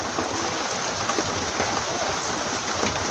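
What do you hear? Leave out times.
Steady rain, a constant even hiss, with a few sharp clicks scattered through it.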